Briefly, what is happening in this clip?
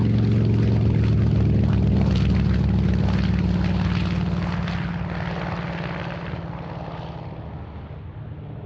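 Piston-engined World War II fighters with radial engines.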